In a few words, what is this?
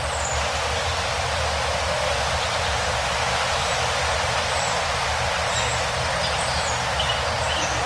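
outdoor ambience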